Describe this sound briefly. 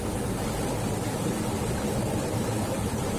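Steady rush of fast-flowing water pouring out of a stone culvert into a drainage ditch.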